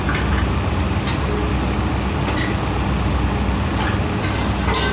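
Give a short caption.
A steady low hum, with a handful of short, light clicks and taps scattered through it, such as painting tools touching the wooden box.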